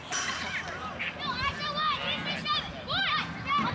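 Several young children shouting and cheering at once in high voices, their calls rising and falling, with a louder shout about half a second in.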